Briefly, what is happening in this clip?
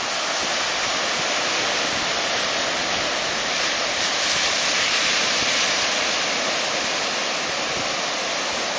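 Small ocean waves breaking close to shore and washing up the sand, a steady rushing surf that swells and eases as each wave comes in.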